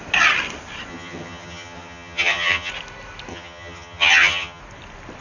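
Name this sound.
spatula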